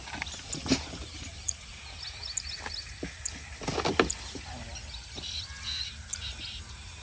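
Stationary diesel engine of a farm water pumpset running with a low, steady thudding, with a couple of louder knocks about half a second in and around three and a half seconds in. Birds chirp faintly over it.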